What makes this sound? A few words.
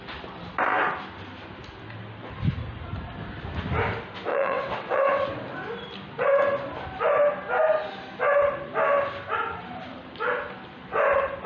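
dog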